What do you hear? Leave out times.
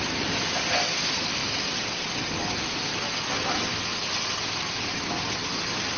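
Automatic steel wire mesh welding machine running, fed with wire from coils.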